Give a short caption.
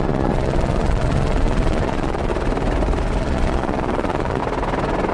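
Steady helicopter noise: a constant rotor and engine drone with a rush of air, heard from inside the camera helicopter.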